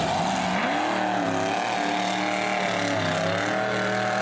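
Monster truck engine running loud, revving up about a second in and then holding high revs with small rises and dips as the truck drives across the dirt.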